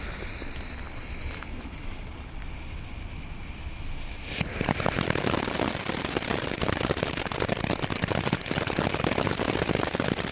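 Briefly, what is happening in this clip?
Hissing as the fuse of a small ground fountain firework (White Pine Flower fountain) is lit and burns.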